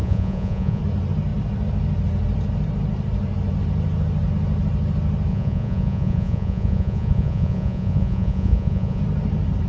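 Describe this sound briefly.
Electric train heard from inside the driver's cab: a steady low rumble and hum, with scattered sharp clicks and knocks.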